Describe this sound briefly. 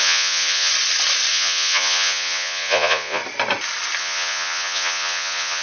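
Chicken pieces and onions sizzling in a frying pan while being stirred, the utensil clicking and scraping against the pan.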